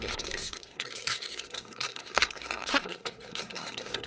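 Foil wrapper of a Topps baseball card pack being torn open and crinkled: a dense, irregular run of sharp crackles.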